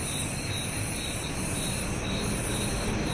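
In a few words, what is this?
insect chorus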